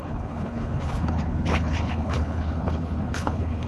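Footsteps on pavement, a handful of short scuffs and steps, over a steady low hum.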